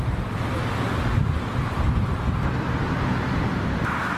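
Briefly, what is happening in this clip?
Gusty wind of about 29 mph battering the microphone: a loud, steady low rumble of wind noise that changes abruptly several times.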